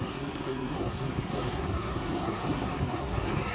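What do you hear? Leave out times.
Cub Cadet zero-turn riding mower's engine running as the mower drives toward the listener.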